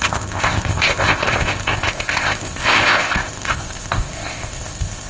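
Small screwdriver and fingers working on a white plastic speedcubing timer to open its battery cover: scattered light clicks and plastic taps, with a denser bit of rattling handling about two and a half seconds in.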